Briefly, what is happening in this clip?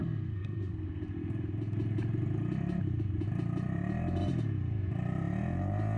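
Dirt bike engine running.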